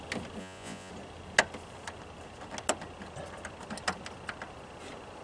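Scattered sharp clicks and taps of parts and hands working in a pickup's engine bay, with louder clicks about one and a half and two and a half seconds in.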